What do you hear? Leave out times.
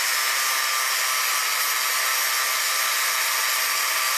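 Angle grinder with a flap disc sanding the edges and pole of a steel axe head cut from a forklift tine.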